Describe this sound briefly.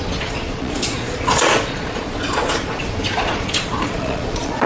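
Wet eating sounds of people eating duck curry by hand: soft chewing and lip smacking.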